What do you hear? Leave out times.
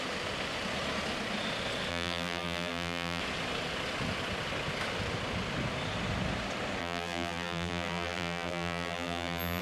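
Road traffic: the engines of motor scooters and small cars idling in a steady hum.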